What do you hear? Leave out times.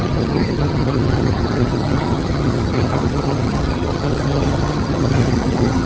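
Metro station escalator running: a steady low rumble with a humming tone that comes and goes.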